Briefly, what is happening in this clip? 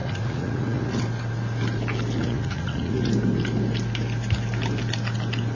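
Badgers chewing and crunching nuts.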